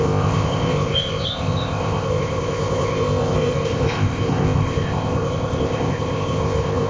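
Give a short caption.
JCB 3DX Xpert backhoe loader's diesel engine running steadily as the backhoe digs, with a steady whine over the engine hum.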